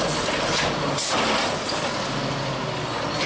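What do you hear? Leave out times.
LNG-powered 1994 WhiteGMC garbage truck working an Amrep rail-arm automated loader.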